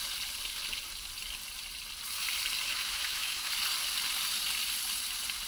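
Fish frying in hot oil in a pan: a steady sizzling hiss that grows a little louder about two and a half seconds in.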